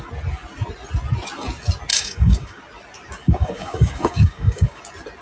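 Handling noise close to a phone's microphone: scattered soft thumps and small clicks, with one sharp click about two seconds in.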